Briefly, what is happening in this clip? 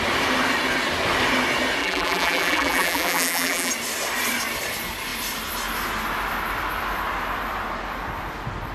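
A passenger train passes close by, a DB electric locomotive hauling Swiss SBB coaches.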